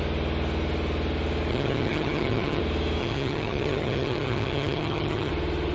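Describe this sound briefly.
An engine running steadily at idle with a low hum.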